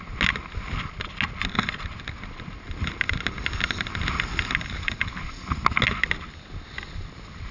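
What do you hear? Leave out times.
Snowboard sliding and carving on packed snow: a steady scraping hiss with many sharp clicks and knocks.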